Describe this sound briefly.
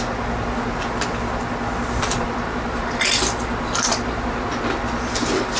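Close-miked eating: a tortilla chip with guacamole crunched and chewed.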